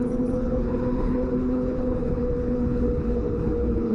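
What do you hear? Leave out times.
Kawasaki ZX25R's inline-four engine running at a steady pitch while riding, with wind rush underneath.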